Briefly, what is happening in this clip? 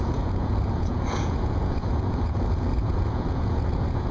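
Steady low rumble of a moving vehicle heard from inside the cabin, running evenly throughout.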